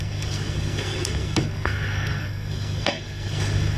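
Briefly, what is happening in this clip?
A lid being fitted and pressed onto a film canister by gloved hands: glove rustling and several small clicks and taps.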